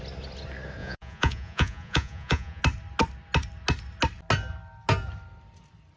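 About a dozen even knocks of a hatchet against a wooden shovel handle, roughly three a second, each with a short metallic ring, as the handle is trimmed to fit a shovel. The knocks start suddenly and stop a little past halfway.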